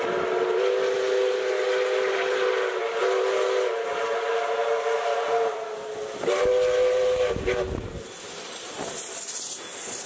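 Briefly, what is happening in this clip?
Steam locomotive cab noise at speed: a loud, steady rumble and clatter of the running engine and wheels on the track.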